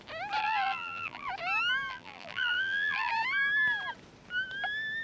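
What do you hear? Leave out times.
A litter of newborn puppies crying and squeaking almost without pause, several short high-pitched cries overlapping, each rising and falling in pitch.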